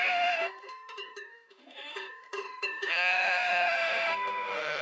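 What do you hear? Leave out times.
Sheep bleating: ewes and lambs calling for each other.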